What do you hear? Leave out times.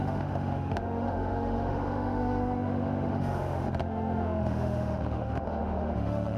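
Yamaha FZ-07's 689 cc parallel-twin engine running through an aftermarket carbon-sleeved exhaust while riding, its pitch rising and falling with throttle and gear changes.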